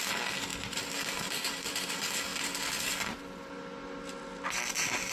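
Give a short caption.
Stick welding.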